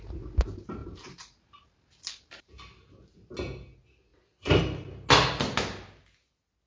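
Scattered metal clicks and knocks as the lower block of a Mazda 2.2 diesel is lifted off its upper block, with a louder clunk and scrape about four and a half seconds in.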